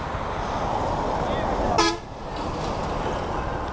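Road and traffic noise around a moving motorcycle, with a short vehicle horn toot about two seconds in.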